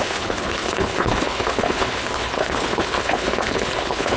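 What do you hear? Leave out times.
Steady rain falling, an even hiss dotted with many irregular drop taps.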